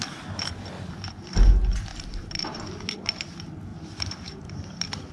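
Scattered light clicks and taps on a glass tabletop, with one heavy low thump about one and a half seconds in as the table is knocked.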